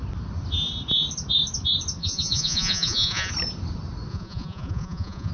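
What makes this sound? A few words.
bird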